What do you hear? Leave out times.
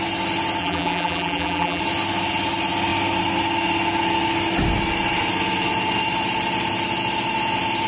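Paint-spraying rig running steadily, an air compressor's hum with the hiss of a gravity-feed spray gun spraying car paint.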